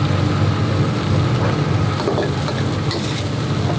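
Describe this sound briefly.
Stir-fried noodles and vegetables sizzling in a wok over a gas burner, with a long metal spatula scraping and clinking against the wok as the food is scooped onto a plate, over a steady low hum.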